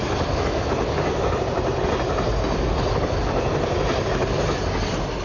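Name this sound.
freight train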